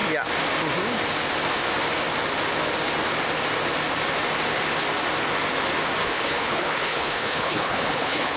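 Campbell vertical CNC grinder running under flood coolant: a loud, steady rush of coolant spray and grinding with a faint steady hum underneath. A couple of clicks come right at the start.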